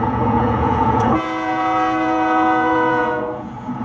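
A diesel locomotive horn sounds one long blast of about two seconds, starting about one and a half seconds in, between stretches of steady locomotive and rail running noise.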